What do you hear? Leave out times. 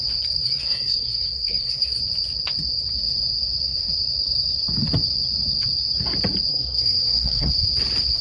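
An insect, such as a cricket, trilling continuously on one steady high pitch.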